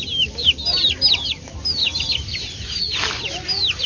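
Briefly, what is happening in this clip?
Chicks peeping continuously.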